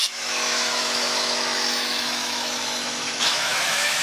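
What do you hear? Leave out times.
Electric power tool, most likely an angle grinder, running flat out with a loud high whine.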